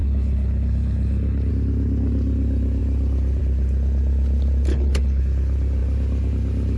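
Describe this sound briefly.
1987 Alfa Romeo Spider Quadrifoglio's twin-cam four-cylinder engine idling steadily while warming up after a cold start. The exhaust is louder than stock because the stock muffler has been removed, leaving only a glass pack after the axle.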